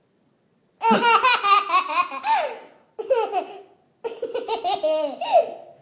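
An 18-month-old toddler laughing in three high-pitched bursts, the first starting about half a second in and the longest near the end.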